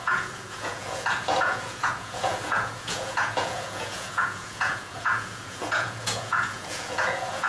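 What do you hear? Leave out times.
A cat batting a small toy ball around a bristle-brush self-groomer arch.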